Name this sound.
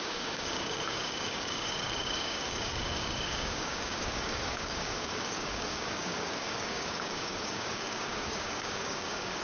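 insect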